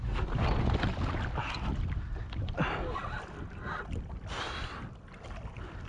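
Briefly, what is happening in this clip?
Water splashing and sloshing around a kayak as a person gets out into the water, in several bursts.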